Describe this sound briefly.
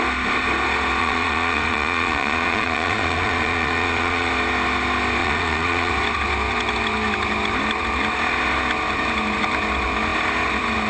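Desert trophy truck engine heard from an on-board camera, running hard and revving up and down.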